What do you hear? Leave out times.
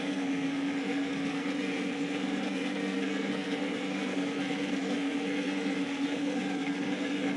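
Forge air blower whirring steadily, blowing air into a charcoal forge fire.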